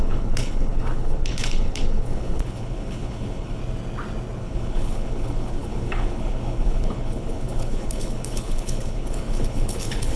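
Soft handling sounds of hands shaping bread dough on a wooden counter and baking sheet: scattered light clicks and taps, more frequent near the end, over a steady low hum.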